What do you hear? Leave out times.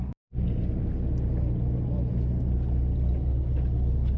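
Sportfishing boat's engine running with a steady low drone.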